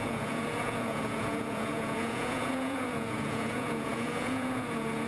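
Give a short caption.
Turbine-powered H1 Unlimited hydroplane running at racing speed, heard onboard: a wavering engine whine over rushing wind and water.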